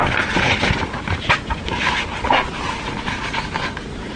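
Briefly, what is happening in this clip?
Close-miked handling of a picture book: paper pages rustling.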